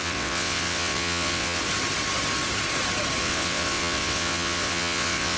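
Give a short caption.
Steady hiss and hum of a koi pond's water circulation and pumps, with a faint steady high tone.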